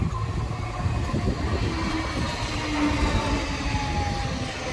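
Red Copenhagen S-train, an electric commuter train, running past the platform: a steady rumble of wheels on rail with a faint whine over it. Strong wind buffets the microphone.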